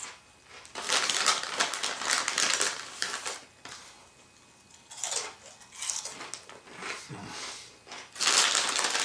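Crunchy Cheetos being chewed close up, a dry crackling crunch in several bouts with pauses between them, the loudest bout near the end.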